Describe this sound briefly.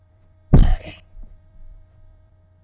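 A child struggling inside a mesh laundry hamper on a carpeted floor: short noisy scuffles.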